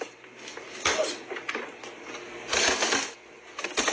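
Clattering and clinking of an ice cube tray and freezer containers being handled, in three short bursts; the longest and loudest comes about halfway through.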